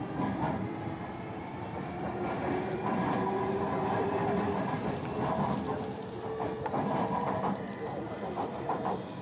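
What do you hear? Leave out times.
JR Kyushu 305 series electric train heard from on board.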